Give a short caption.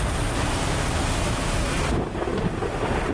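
Heavy downpour and a Metro-North electric multiple-unit train rolling past, blending into a steady rushing hiss.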